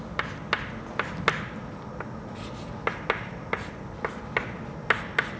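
Chalk writing on a blackboard: a string of short, irregular taps and scratches as the letters are formed.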